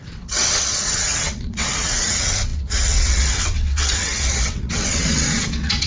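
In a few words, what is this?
aerosol spray can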